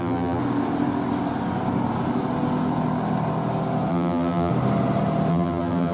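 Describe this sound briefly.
Heavy diesel truck engines running under load on a steep climb.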